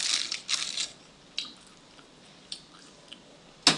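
Close-up chewing of food, densest in the first second, followed by a few faint clicks and one sharp click near the end.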